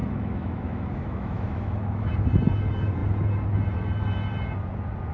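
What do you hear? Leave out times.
Steady rumble of distant road traffic crossing a river bridge.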